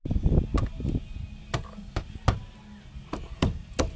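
About seven irregular sharp clicks and knocks over a low rumble of handling noise, after a brief dropout of the sound at the start.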